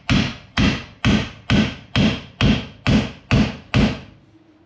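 Hammer tapping on the end of a maple axe haft, the axe head resting on a wooden stump, to seat the ash wedge in the eye: nine even, ringing blows about two a second, a short pause, then one more near the end.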